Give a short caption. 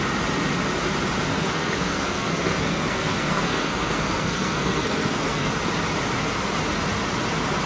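Drying blowers of a WashTec SoftCare Pro rollover car wash running, a loud, steady rush of air during the drying stage of the wash.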